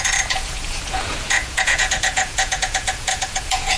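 Rapid metallic clicking of a helicoil thread insert being wound into the tapped stud hole of an exhaust manifold flange with its hand insertion tool. The clicks come in two runs, several a second, with a pause of about a second between them.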